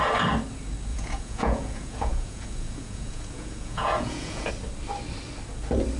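Rad spanner and radiator wrench clicking and knocking against the brass union nut of a radiator valve as it is given its final tightening: a scattering of separate light metal clicks and knocks, with a brighter ringing clink near the end.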